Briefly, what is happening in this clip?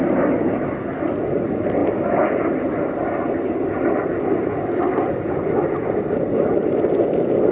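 Steady roar of a vintage jet fighter's turbojet engine passing at a distance overhead.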